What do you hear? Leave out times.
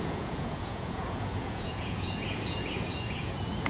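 Insect chorus: a steady high-pitched drone over a low background hiss.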